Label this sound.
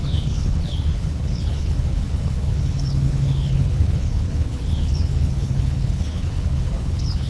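bird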